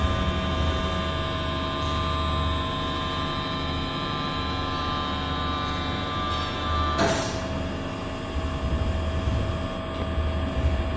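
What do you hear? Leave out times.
Steady hum of a hydraulic test rig's electric motor and pump running while the rig loads a steel bale spear.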